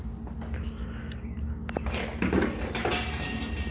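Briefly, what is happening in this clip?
A few light metallic clinks and knocks as a cast-iron Dutch oven and its lid are handled on a metal grill grate.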